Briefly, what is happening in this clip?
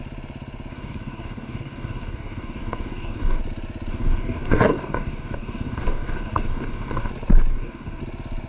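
KTM EXC-F 350 single-cylinder four-stroke engine running under throttle off-road, heard from an on-board camera.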